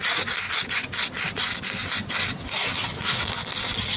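Halves of a plastic toy peach rubbed and pressed against each other in the hands, a rough scratchy sound of many quick short strokes, one louder stroke a little before the end.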